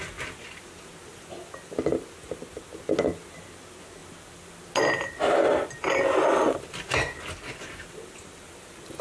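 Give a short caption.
Glass mason jars clinking and knocking on a granite countertop while sauerkraut is packed into them through a plastic canning funnel. The knocks are scattered.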